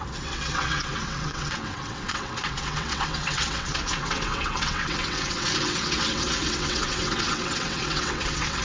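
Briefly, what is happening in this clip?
Tomato slices frying in oil in a frying pan.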